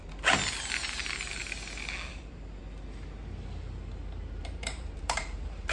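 Power drill driving screws to fix WPC wall panel clips, whirring in short bursts: one at the start, a longer run about half a second in, and a few short ones near the end.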